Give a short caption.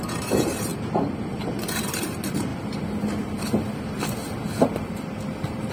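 Building-site background: a steady low hum with a few light knocks and several short scrapes, as bricklayers handle bricks and mortar.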